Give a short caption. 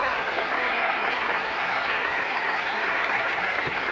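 Studio audience applauding steadily.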